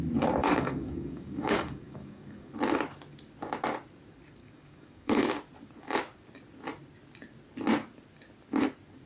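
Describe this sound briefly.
Close-miked chewing of meringue with sour cream.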